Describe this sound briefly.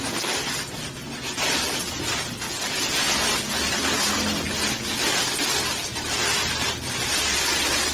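Plastic mailer bag crinkling and rustling as it is snipped open with scissors and a plastic-wrapped purse is pulled out, in a run of irregular crackles.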